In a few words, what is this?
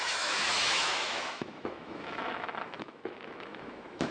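firework rocket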